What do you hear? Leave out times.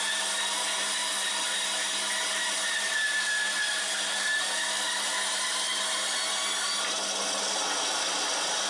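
EMCO BS-2 band saw running steadily and ripping an oak board fed along the fence.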